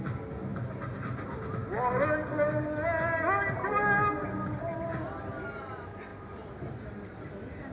Marina Kalkan, Turkey - 915b Muezzin call to prayer (late evening)
Recording of a late evening call to prayer.
AB stereo recording (17cm) made with Sennheiser MKH 8020 on Sound Devices MixPre-6 II.
Antalya, Akdeniz Bölgesi, Türkiye, 21 September